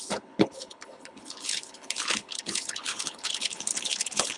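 Clear plastic bag crinkling and rustling as hands handle a bagged jersey, dense crackling throughout, with two sharp knocks about half a second in.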